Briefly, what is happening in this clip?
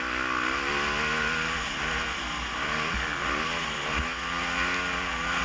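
Yamaha YZ250F four-stroke single-cylinder motocross engine, heard from on the bike, revving hard and shifting through the gears, its pitch climbing again and again.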